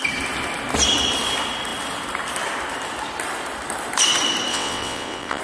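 Table tennis rally: a celluloid-type ball ticking sharply off the bats and the table, a hit about every second, each with a short echo of the hall.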